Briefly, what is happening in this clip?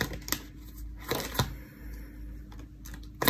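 A deck of cards shuffled by hand: scattered soft card slaps and rustles.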